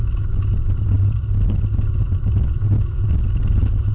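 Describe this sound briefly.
Inside the cabin of a 2006 Toyota Corolla XRS: steady low engine and road rumble from its 1.8-litre four-cylinder at an even cruising speed, with no hard revving. Occasional short clunks sound over it.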